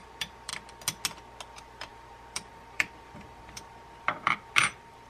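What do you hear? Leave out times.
Irregular small metallic clicks and ticks as the handle and handle nut of a Shimano Tyrnos 10II lever drag reel are worked with a small open-end wrench.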